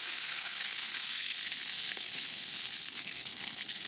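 Curry leaves and fennel seeds sizzling loudly in hot oil in a kadai, a dense hiss that thins after about three seconds into scattered crackles and pops.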